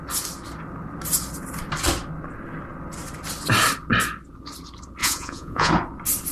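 Game cards being handled and set down on a cutting mat: soft slides and rustles with a few short clacks, the loudest about two, three and a half and five and a half seconds in.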